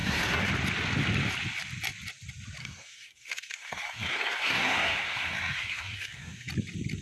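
Wind rumbling on the microphone, with waves washing over a pebble shore in two swells. Light scraping clicks come from a knife scaling fish on a wooden board.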